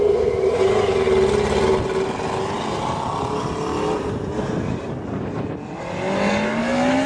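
Motorcycle engine of a home-built dune buggy revved hard as the buggy tears off across dirt. The engine is held at high revs at first, then drops and climbs again in pitch as it accelerates near the end. The engine is still cold while being run this hard.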